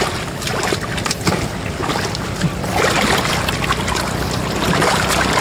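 Shallow muddy floodwater splashing and sloshing as catfish thrash in it and hands grab at them, with several sharp splashes.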